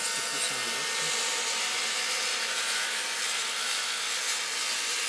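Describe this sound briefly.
Handheld hair dryer blowing steadily against a car's sheet-metal body panel, heating the metal around a dent: an even rush of air with a thin, constant motor whine.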